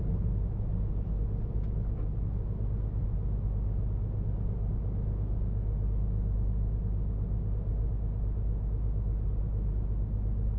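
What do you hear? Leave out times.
Scania P410 truck's diesel engine and road noise heard from inside the cab while driving, a steady low drone.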